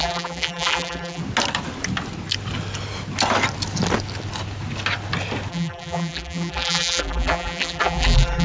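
Eating at a table: metal spoons clicking and scraping against a metal tray of raw duck blood salad, with chewing, as scattered short clicks. A short rush of noise comes about seven seconds in, over a faint steady low hum that fades about two-thirds of the way through.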